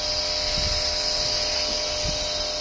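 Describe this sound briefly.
Pressure washer with a foam cannon spraying snow foam.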